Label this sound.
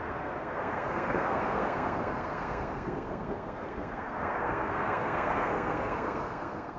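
ocean waves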